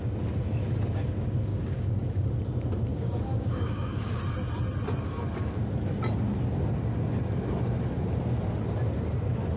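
Locomotive running steadily along the line: a low engine drone with the noise of the wheels on the rails. A higher hiss joins about four seconds in.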